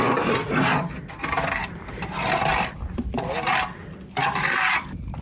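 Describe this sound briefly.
A long-handled metal shovel scraping ash and charcoal debris across the bottom of a steel fire bowl, in about six rough strokes, clearing out the old charcoal before a new fire.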